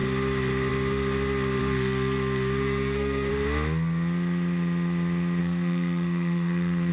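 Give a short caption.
Onboard sound of a .90-size four-stroke nitro model airplane engine running steadily in flight.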